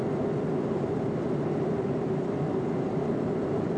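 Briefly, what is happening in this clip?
Jet airliner cabin noise in cruise: the steady rush and drone of the engines and airflow heard from inside the cabin, with a constant low hum running under it.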